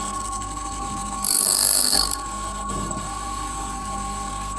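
Creusen grinder motor running with a steady whine. About a second in, the twist drill is pressed to the stone for about a second, giving a loud, high grinding hiss as metal is ground off the drill's cutting face.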